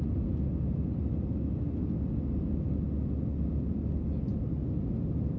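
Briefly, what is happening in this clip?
Steady cabin noise of a jet airliner climbing after take-off, heard inside the cabin: an even, deep rumble of engines and airflow with a faint steady hum.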